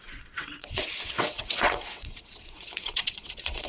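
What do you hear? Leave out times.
Cables and a plastic headlight unit being handled and pulled through a scooter's plastic body: rustling and scraping with scattered small clicks and a few sharper knocks.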